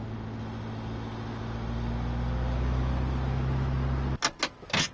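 Old Mercedes fire truck's diesel engine running while driving, growing slightly louder, then cutting off abruptly about four seconds in. A few sharp clicks follow near the end.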